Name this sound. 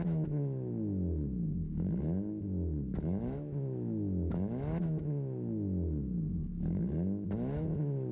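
car exhaust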